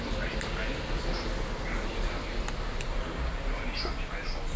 atmosphäre im baumarkt, morgens
soundmap nrw: social ambiences, art places and topographic field recordings